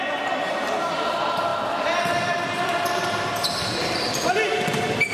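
Futsal play on a wooden indoor court: the ball being kicked and bouncing, shoes squeaking and players calling out, echoing in a large hall.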